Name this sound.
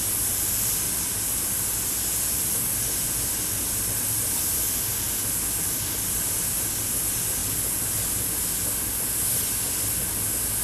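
airbrush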